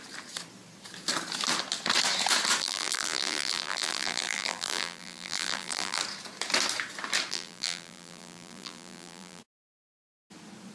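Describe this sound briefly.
Packaging wrap being pulled off and crumpled by hand: crinkling and tearing.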